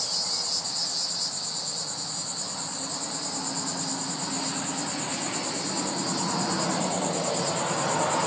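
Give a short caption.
Steady high-pitched chorus of insects.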